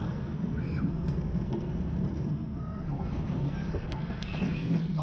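A wild mouse roller coaster car rumbling steadily along its steel track at speed, with wind rushing over the microphone. A rider's voice breaks in near the end.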